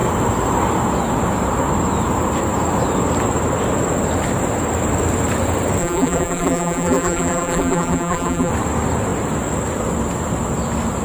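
Insects in the surrounding vegetation keeping up one steady, high-pitched drone, over a low, even background noise.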